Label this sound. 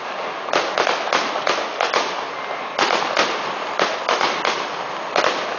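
fireworks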